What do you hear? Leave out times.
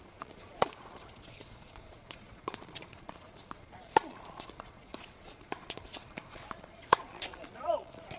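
Tennis balls struck by rackets and bouncing on a hard court during a rally.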